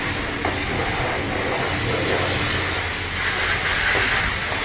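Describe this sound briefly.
Long-handled bristle brush scrubbing the soapy wooden side panels of a truck body: repeated swishing, rasping strokes.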